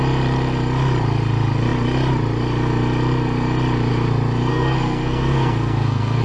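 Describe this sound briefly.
Honda FourTrax ATV engine running under the rider on a dirt trail.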